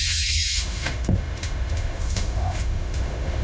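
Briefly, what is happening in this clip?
Handling noise while the rotary hammer drill sits idle.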